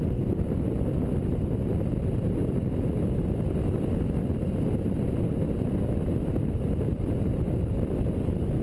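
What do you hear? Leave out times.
Suzuki GS850's air-cooled inline-four engine running under way, with heavy wind noise buffeting the microphone.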